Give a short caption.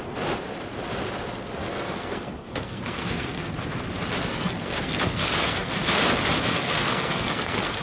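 Heavy wind-driven rain of a derecho squall line pouring on and around the car, with gusts of wind rising and falling.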